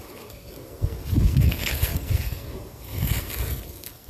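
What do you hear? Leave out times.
Footsteps and rustling through a cornfield: dry leaves and twigs crunching underfoot and corn leaves brushing past, with irregular knocks and a few dull thumps.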